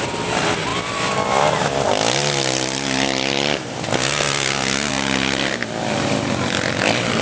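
Sidecarcross outfits' engines revving hard, the pitch climbing and dropping as they accelerate and change gear. The sound breaks off and picks up again about three and a half seconds in and again near six.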